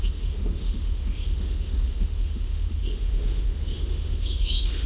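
Small birds chirping again and again, a little louder near the end, over a steady low rumble.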